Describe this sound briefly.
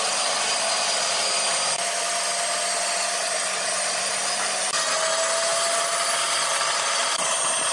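Band saw running and cutting hardwood boards, a steady hiss of the blade through the wood over the machine's low hum.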